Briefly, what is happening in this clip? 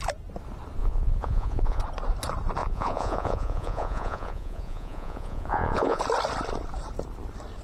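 Water splashing and sloshing as a caught pike is handled at the surface beside a float tube, in several louder bursts. Wind rumbles on the microphone throughout.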